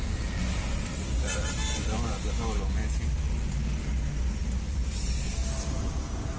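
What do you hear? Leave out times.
Low, steady engine and road rumble inside a car moving through city traffic.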